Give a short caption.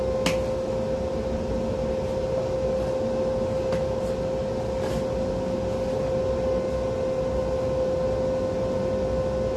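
Flux-core welder humming steadily with a constant whine, with a few light clicks.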